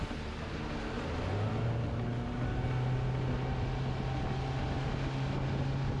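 Outboard motor pushing a small aluminium fishing boat under way; its pitch rises about a second in as the throttle opens, then holds steady.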